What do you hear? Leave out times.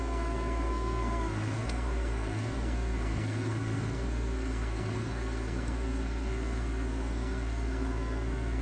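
Rural King RK25 compact tractor's engine running steadily while the front loader with pallet forks works at a big log.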